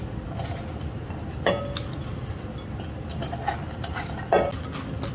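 Stainless steel bowl knocking against the rim of a glass mixing bowl as shredded cabbage is tipped in: two sharp knocks, one about one and a half seconds in and a louder one near the end, with soft handling sounds between.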